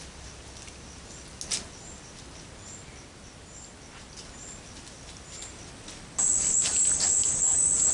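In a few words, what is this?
insects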